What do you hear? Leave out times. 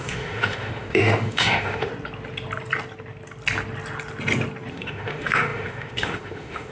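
Two people eating saucy Manchurian balls with forks: irregular light clicks of forks against plates, with soft chewing and wet mouth sounds. A faint steady hum runs underneath.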